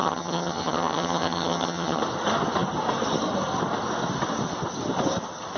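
Steam-hauled passenger train running along the track, heard from an open coach window: a steady rumble and rattle of the wooden coaches and wheels, with wind buffeting the microphone.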